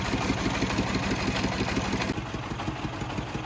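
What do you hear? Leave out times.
Single-cylinder diesel engine of a công nông, a homemade three-wheeled dump truck, idling with a steady, rapid, even beat while its dump bed is raised.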